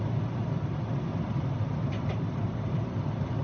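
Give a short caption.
Steady low rumble inside a jet airliner's cabin at cruise: engine and airflow noise with no change in level.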